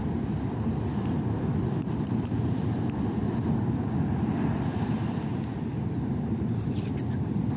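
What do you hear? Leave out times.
Steady roar of a rough sea breaking on the beach, mixed with wind, with a few faint clicks over it.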